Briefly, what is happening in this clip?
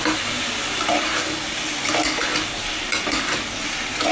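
Chopped vegetables sizzling in oil in a pressure cooker while a slotted steel spoon stirs them, scraping and clinking against the pot several times.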